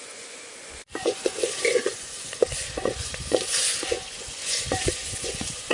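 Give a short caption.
Food frying and sizzling in a clay pot while a wooden spatula stirs it, scraping and knocking against the pot.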